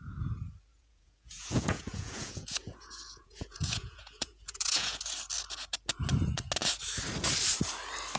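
Pages of a paper comic book rustling and scraping as they are handled, with irregular sharp clicks and crinkles.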